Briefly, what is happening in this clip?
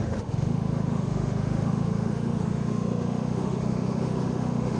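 Three-wheeler ATV engine running steadily as the machine rides over rough ground.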